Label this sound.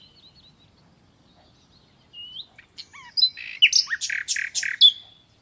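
bird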